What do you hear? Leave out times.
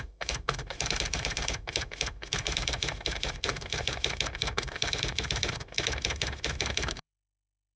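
Rapid typing.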